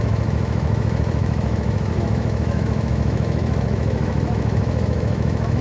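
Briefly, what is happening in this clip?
Miniature train locomotive's engine idling steadily while the train stands on the track, with a faint murmur of voices over it.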